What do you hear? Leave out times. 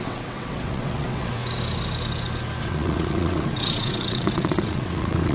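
Domestic cat purring steadily close to the microphone.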